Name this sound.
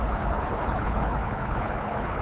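jet aircraft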